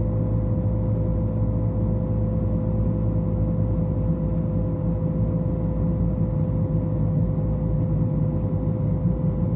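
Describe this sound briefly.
Diesel engine of a Hitachi Sumitomo crawler crane running steadily under load while its winches work a grab bucket.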